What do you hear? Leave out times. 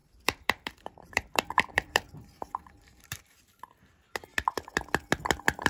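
A pomegranate being pulled apart by hand, its rind tearing and cracking.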